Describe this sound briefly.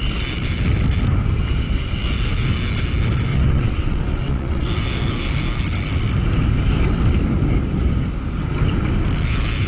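Wind buffeting the microphone on a moving boat over choppy water, a steady low rumble.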